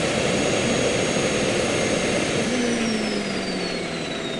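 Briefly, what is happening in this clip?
Jakadofsky Pro 5000 turbine and rotors of a 2.5 m scale model Bell 412 helicopter running as it hovers and settles onto its skids. The turbine's high whine sinks slowly as power comes back.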